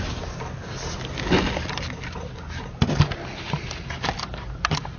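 Handling noise as the camera is set down and positioned: a scattering of light knocks, taps and rustles.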